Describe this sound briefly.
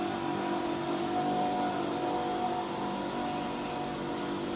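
Pipe extrusion line for steel-wire-reinforced PE pipe running: a steady machine hum from its drive motors and water pumps, with several held tones.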